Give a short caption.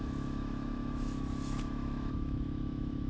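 Steady engine drone from the bowfishing boat.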